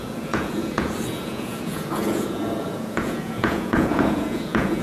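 Chalk scratching on a blackboard as lines are drawn, with several sharp taps where the chalk strikes the board.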